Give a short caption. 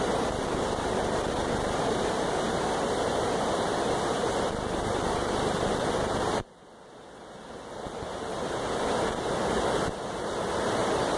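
Shallow, rocky creek water rushing over stones in riffles, a steady rush.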